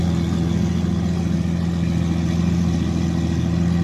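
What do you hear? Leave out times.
Lamborghini Aventador's V12 engine idling steadily, an even low hum with no revving.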